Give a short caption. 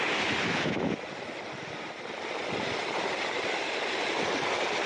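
Ocean surf washing on the shore, mixed with wind rushing on the microphone.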